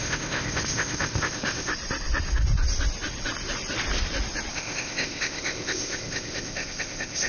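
Belgian Malinois panting rapidly with its tongue hanging out, tired from exertion.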